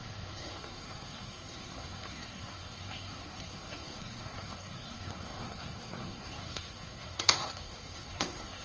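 A pot of sinigang boiling with a steady bubbling hiss while a ladle stirs it. In the last few seconds the ladle knocks against the pot four times with sharp clicks.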